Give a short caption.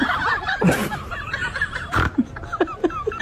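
A man laughing, mixed with a toddler's high voice.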